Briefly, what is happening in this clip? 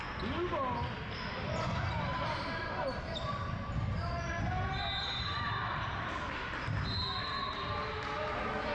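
Basketball game on a hardwood gym floor: the ball bouncing as it is dribbled, with the chatter of players and spectators echoing through the large hall.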